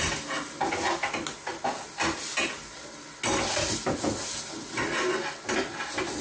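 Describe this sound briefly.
Cooking utensils scraping and clicking against a frying pan as a banana pancake is worked loose for flipping, over a faint sizzle of it frying in oil.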